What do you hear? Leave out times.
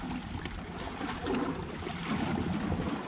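Wind buffeting the microphone in uneven gusts over the wash of sea waves at the shore.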